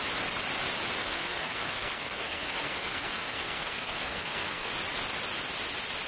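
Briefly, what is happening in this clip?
Stovetop pressure cooker whistling.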